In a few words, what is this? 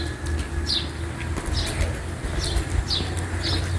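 bird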